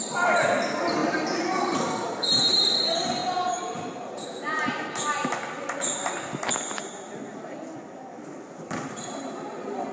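Basketball game sounds in an echoing gym: indistinct shouts from players and spectators, sneakers squeaking on the hardwood floor and the ball bouncing, with a sharp knock about six and a half seconds in. It grows quieter over the last few seconds.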